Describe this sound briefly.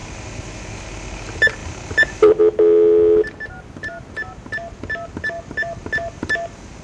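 Telephone line.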